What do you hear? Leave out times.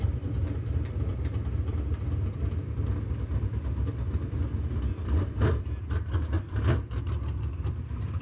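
Dirt late model race cars' V8 engines running as the cars circle the track, a steady low rumble.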